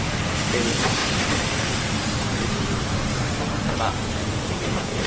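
Steady hissing restaurant noise with faint voices in the background and a few light clicks.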